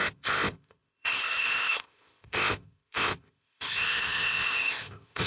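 Cordless brushless drill/driver driving screws through a steel bracket into wood: two steady runs of about a second each, with a high whine that drops as the motor winds down, and several short trigger blips in between.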